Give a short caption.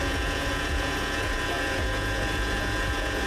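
Electric mixer running steadily with a constant whine, beating cream cheese and sugar for a cheesecake filling.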